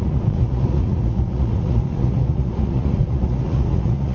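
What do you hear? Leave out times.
Car driving along a city road: a steady low rumble of engine and tyre noise.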